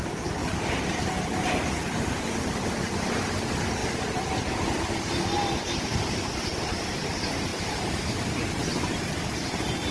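Strong wind of a dust storm blowing steadily, with heavy wind noise buffeting the microphone.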